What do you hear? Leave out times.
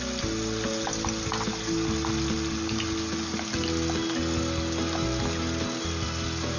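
Water running from a toy sink's faucet and splashing over plastic toy vegetables as they are rinsed, a steady hiss with light plastic clicks and knocks.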